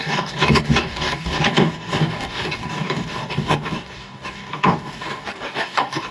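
White plastic elbow fitting being screwed by hand onto an RV water heater's new check valve: irregular rubbing and creaking of the plastic threads and fitting, with a few sharp clicks, the loudest about a second and about five seconds in.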